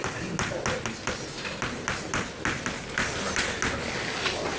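Chalk tapping and clicking on a blackboard while writing: about a dozen sharp taps at an uneven pace of roughly three a second.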